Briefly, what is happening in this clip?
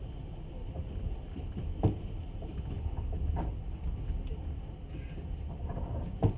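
Passenger train running along the track: a steady low rumble of wheels on rails, with a few sharp knocks and rattles at uneven intervals.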